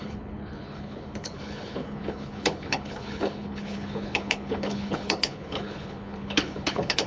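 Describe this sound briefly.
Ratchet chain load binder being worked to release a chain tie-down on a trailer.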